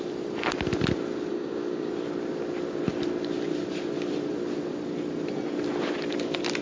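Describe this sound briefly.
A hamster gnawing and scrabbling at a large crusty piece of bread on a paper napkin.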